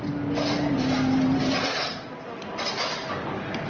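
A metal spoon clinking against a stainless steel pot and ceramic plates during plating, several separate light clinks, over a low steady hum that stops about two seconds in.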